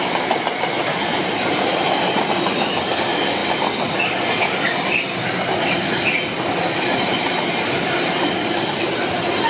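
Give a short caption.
A train running past on the main line: a steady rumble of wheels on the rails, with scattered clicks and a faint wheel squeal.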